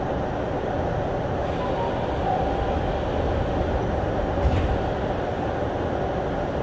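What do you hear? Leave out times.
Tokyu 5050-series commuter car standing at a platform, filled with the steady hum of its onboard equipment.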